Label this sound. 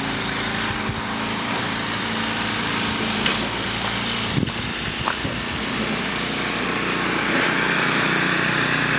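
snowblower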